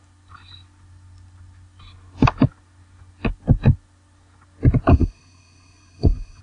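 Computer keyboard keys clicking: about ten sharp keystrokes in short clusters as the vi save-and-quit command ":wq" is typed and entered.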